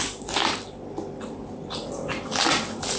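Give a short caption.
Biting and chewing cooked corn on the cob: runs of short, crisp crunches as kernels are bitten off the cob, broken by two brief quieter pauses.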